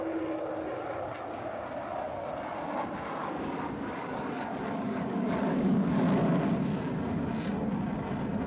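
Loud jet noise from the four Rolls-Royce Olympus turbojets of an Avro Vulcan bomber flying past overhead, swelling deeper and louder about four and a half to six and a half seconds in.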